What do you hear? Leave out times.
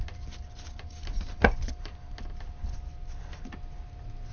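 Soft handling sounds of fingers pressing and smoothing a coil of air-dry clay onto a clay form.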